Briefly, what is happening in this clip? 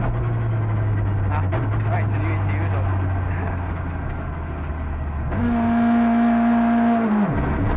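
Rally car's engine heard from inside the cockpit, driven hard on a gravel stage over steady tyre and gravel noise.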